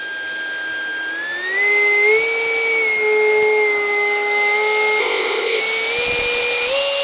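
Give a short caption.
High whine of a model L-39 jet's engine as it taxis, its pitch rising and falling with the throttle.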